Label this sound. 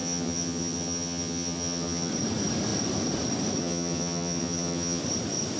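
cricket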